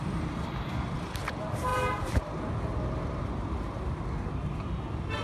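Busy street traffic noise, with two short vehicle-horn toots, one about one and a half seconds in and one near the end.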